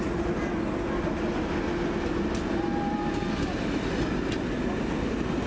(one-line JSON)
{"title": "Český Krumlov, Tschechische Republik - nádraží", "date": "2012-08-15 13:05:00", "description": "Český Krumlov, Tschechische Republik, nádraží", "latitude": "48.82", "longitude": "14.32", "altitude": "543", "timezone": "Europe/Prague"}